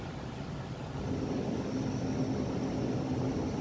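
Camping gas burner flame running with a steady rushing hiss and hum that grows louder about a second in. A single sharp knock right at the start.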